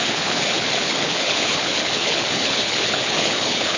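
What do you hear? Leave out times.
Waterfall's thin curtain of water falling close by and splashing onto rock and a pool: a loud, steady, even hiss.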